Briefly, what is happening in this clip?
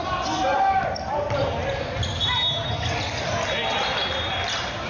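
Basketball being dribbled on a hardwood gym floor, echoing in the hall, with voices calling out over the play.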